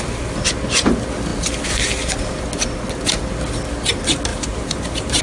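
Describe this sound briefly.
Oil paint being mixed on a palette: faint scattered clicks and taps of the mixing tool.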